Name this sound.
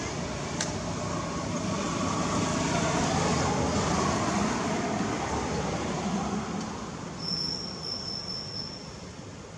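outdoor ambience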